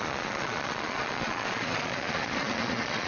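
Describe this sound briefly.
Street traffic: cars driving past.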